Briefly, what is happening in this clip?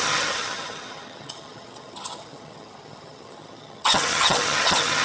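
Airsoft gun fire: six sharp single cracks, each with a long echo in a large empty hall.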